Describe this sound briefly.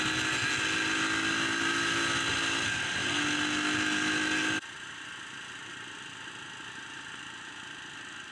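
Dirt bike engine under way, its pitch rising and falling as it is revved and shifted.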